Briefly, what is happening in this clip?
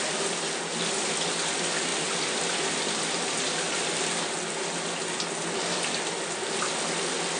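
Bathtub faucet running, water pouring steadily into the tub.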